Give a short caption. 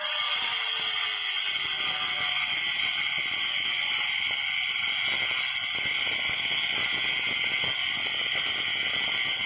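Electric angle grinder with a cutting disc grinding along the grout joints between ceramic floor tiles: a loud, steady, high-pitched whine mixed with grinding noise.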